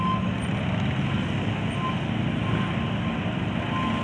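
Several police motorcycles' engines running at low revs as the bikes weave at walking pace through a tight cone course, giving a steady low engine drone. A faint short beep repeats every second or so.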